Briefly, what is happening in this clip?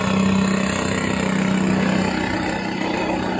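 Vehicle engines running in slow traffic.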